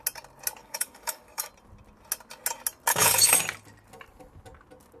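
Metal hooks and fixture of a shear-test rig hanging from a crane scale, clicking and clinking in separate ticks as they are pulled down under load. About three seconds in comes a short, louder clatter as the 5 mm 3D-printed ABS test pin shears.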